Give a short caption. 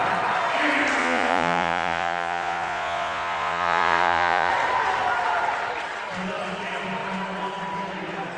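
Gym crowd cheering and applauding a made and-one basket.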